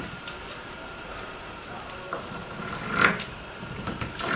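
Wavy metal pastry wheels rolled and pressed through dough on a countertop: faint clicking and scraping, with a short louder knock about three seconds in.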